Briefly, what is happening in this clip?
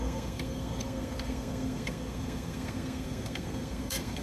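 Antique Gustav Becker weight-driven wall clock movement ticking steadily, with a few louder clicks from the motion work as the minute hand is turned by hand.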